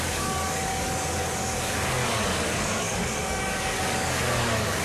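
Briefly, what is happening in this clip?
Tracked forestry mulcher's diesel engine and mulching head running steadily.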